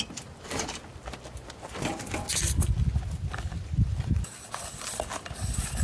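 Small clicks and knocks of a bicycle pump head being fitted onto a tyre valve, with a brief hiss of air about two and a half seconds in. Louder low rumbling takes over near the end.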